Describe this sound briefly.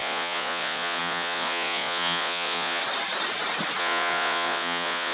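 Steady outdoor background noise with faint, high chirps of small birds calling now and then.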